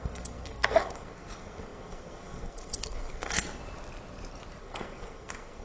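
A few light clicks and soft handling sounds from a metal fork clinking on a ceramic plate as pieces of a tortilla wrap are picked up. The sharpest click is about three seconds in, with a smaller one about half a second in.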